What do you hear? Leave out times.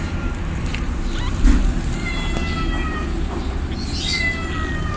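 Two-week-old kittens mewing.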